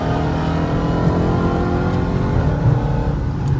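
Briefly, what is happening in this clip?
Supercharged 6.2-litre HEMI V8 of a Dodge Charger Hellcat Redeye accelerating at highway speed, heard from inside the cabin.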